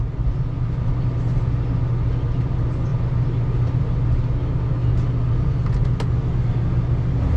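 A steady low machine drone with a constant hum, running unchanged throughout, and a faint click about five and a half seconds in.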